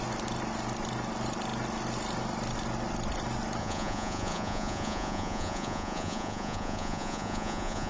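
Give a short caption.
Film projector running: a steady mechanical clatter with a fast, even low rhythm.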